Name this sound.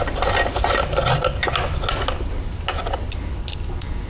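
power driver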